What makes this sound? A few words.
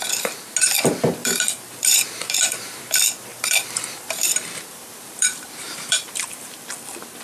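cutlery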